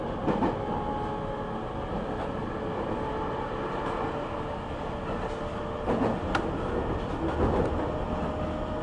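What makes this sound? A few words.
electric train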